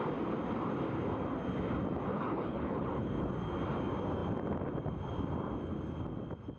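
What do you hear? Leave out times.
Boeing 727-200's three Pratt & Whitney JT8D turbofans at takeoff power on climb-out.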